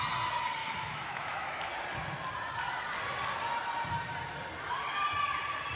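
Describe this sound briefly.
Volleyball being played in a gymnasium: repeated thuds of the ball being hit and landing, under a steady mix of players' and spectators' voices calling and cheering, echoing in the hall.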